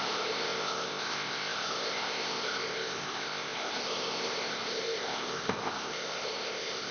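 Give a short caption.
Hoover WindTunnel Lite upright vacuum cleaner running steadily on carpet, its motor giving a constant whine over the rush of air. Its brushroll belt is shot.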